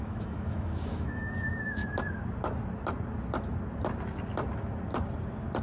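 Mallet tapping a pillow-block bearing along a steel drive shaft to seat it: eight sharp strikes at roughly two a second, starting about two seconds in.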